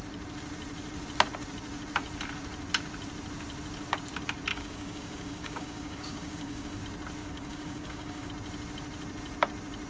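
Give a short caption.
A steady low equipment hum, with a few light clicks and taps as small glass bottles are handled and set down on a plastic tray.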